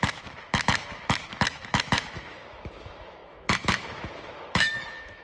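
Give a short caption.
Rapid gunshots.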